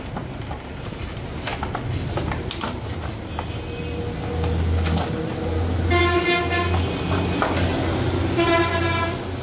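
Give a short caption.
Clear plastic blister packaging of a brake disc being handled, crackling and clicking.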